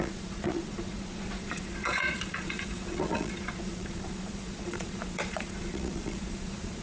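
Silicone spatula folding whipped cream into a custard in a glass bowl: scattered soft clicks and taps against the glass, the loudest cluster about two seconds in, over a faint steady low hum.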